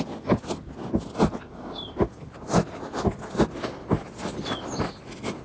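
A pocket knife sawing through a foam floor mat in quick, short strokes, about two or three a second, cutting out a hole.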